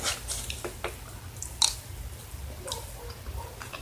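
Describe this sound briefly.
A person chewing a mouthful of enchilada close to the microphone.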